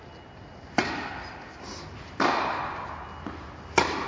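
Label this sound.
tennis ball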